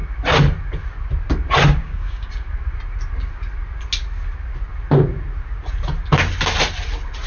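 A sealed trading-card box being cut and opened by hand. There are three sharp clicks and taps of cardboard, the loudest about five seconds in, then a rustling tear of the wrapping that lasts about a second.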